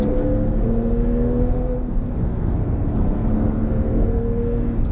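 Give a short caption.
Porsche 991 Carrera S's 3.8-litre flat-six under hard acceleration on track. Its note climbs through the revs and breaks off briefly at each upshift, several times.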